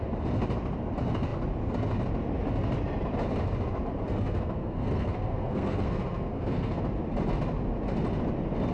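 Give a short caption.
CSX diesel locomotives growing louder as they come by.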